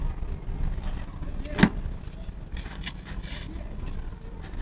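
A wooden spatula knocking once, sharply, on the metal top of a wood-fired drum stove about two seconds in, with light scraping as flatbread is turned on it, over a low steady rumble.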